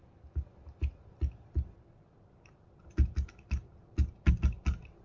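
Stylus tapping and clicking on a tablet's glass screen during handwriting: irregular short taps, a few spaced out at first, then a quicker cluster of about eight taps later on.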